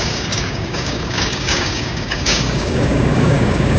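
Wheels of a wire shopping cart rolling over a concrete store floor: a steady low rumble that grows a little louder toward the end, with a few faint clicks.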